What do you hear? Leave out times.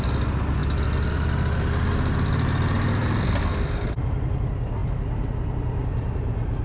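Motorcycle engine running steadily at low revs as the bike is ridden slowly.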